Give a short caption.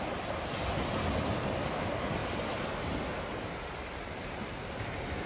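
Small waves breaking and washing up onto a flat sandy beach.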